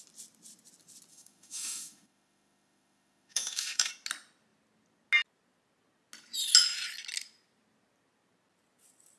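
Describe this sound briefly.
Wooden spoon scraping and knocking against a bowl while mixing rice, sea squirt, seaweed and sesame for bibimbap. Irregular scrapes and taps.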